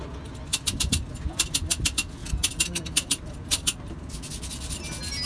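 Long steel rod clicking and clinking against a truck wheel hub as it is worked in the hub: a quick, irregular run of sharp metallic clicks lasting about three seconds, followed by faint short high chirps near the end.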